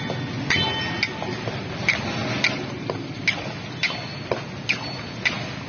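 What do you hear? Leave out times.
A metal spatula knocking and scraping against a karahi (wok) as the chicken karahi is stirred.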